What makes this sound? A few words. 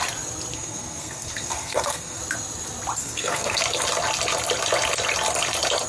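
sink water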